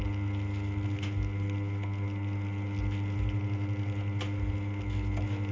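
Continuous band sealer running, its motor and drive giving a steady hum at several fixed pitches, with a couple of sharp clicks about a second in and again near the end.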